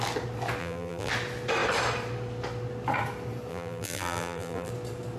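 Kitchenware being handled: a string of separate clinks and knocks, roughly one a second, as utensils and dishes are picked up and set down. A faint steady hum runs underneath.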